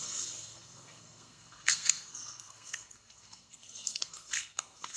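Irregular short, sharp clicks and crackles, the loudest two close together about two seconds in, over a faint high hiss that fades out in the first second.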